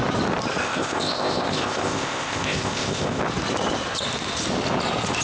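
Pickup basketball game: a basketball bouncing on a hard outdoor court, with short thumps and players' voices under a loud, steady rumbling noise.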